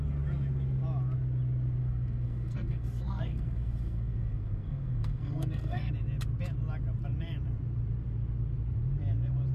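Chevrolet Malibu engine and road noise heard inside the cabin while driving: a steady low hum whose pitch rises briefly near the end.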